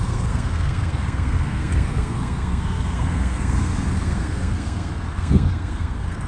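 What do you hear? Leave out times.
Steady road traffic noise from a queue of cars.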